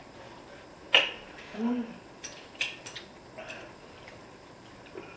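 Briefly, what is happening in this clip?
People eating noodles: chopsticks click against ceramic bowls a few times.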